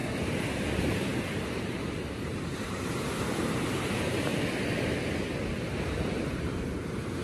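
Small ocean waves breaking and washing up a sandy beach, the surf swelling and easing about every three seconds.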